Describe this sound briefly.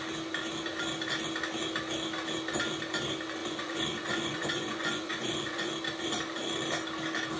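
Electric hand mixer running steadily, its beaters whipping egg whites and rattling against the sides of the bowl.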